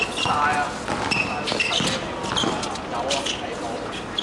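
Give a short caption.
A basketball dribbled and bouncing on an outdoor court, with repeated short thuds, amid players' shouts and talk during a game.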